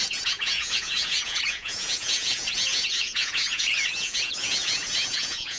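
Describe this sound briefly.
Dense, noisy chorus of many sooty-headed bulbuls (kutilang) calling and chattering over one another, a bird-trapping lure recording.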